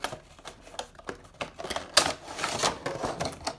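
A cardboard Funko Pop box and its clear plastic blister tray being handled and slid apart as the box is opened: a run of light clicks, taps and plastic crinkles, busiest about one and a half to two and a half seconds in.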